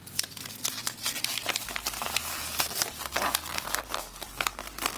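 A small folded paper leaflet being unfolded and smoothed flat by hand, crinkling with many irregular small crackles.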